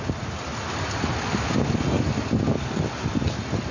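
Steady low rumble of wind on the microphone mixed with outdoor traffic noise.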